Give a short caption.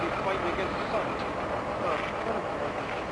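Steady mechanical running noise with a faint steady hum, and indistinct voices in the background.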